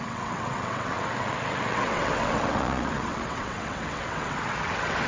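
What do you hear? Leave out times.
Tour bus engines labouring along a winding mountain road, with a steady low engine drone.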